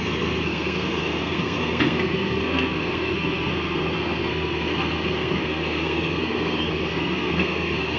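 Hyundai wheeled excavator's diesel engine running steadily under load as the bucket digs into soil and rocks, with a few short clanks of the bucket against stones.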